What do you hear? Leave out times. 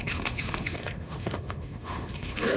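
Small dog chewing pieces of raw pear taken from a hand, with many small wet crunches and clicks of the jaw.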